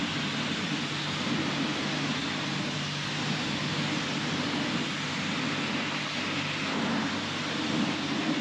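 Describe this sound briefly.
Self-serve car wash pressure wand spraying a steady high-pressure jet of water onto a pickup truck's hood and body, a continuous hiss and spatter of water on sheet metal with a steady low hum underneath.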